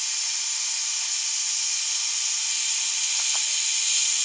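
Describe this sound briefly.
Dyson Supersonic hair dryer running at its highest fan speed on the cold setting: a steady rush of air.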